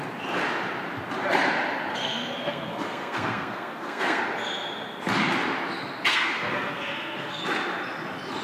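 Squash ball being struck by rackets and smacking off the court walls about once a second during a rally, each hit echoing in the enclosed court. Brief sneaker squeaks on the wooden floor between shots.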